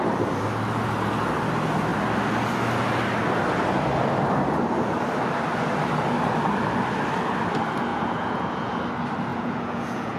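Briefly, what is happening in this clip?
Steady road traffic noise.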